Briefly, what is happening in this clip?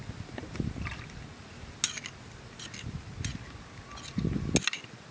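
Metal spoon stirring and scooping a thin chilli dipping sauce in a small ceramic bowl, with several sharp clinks against the bowl.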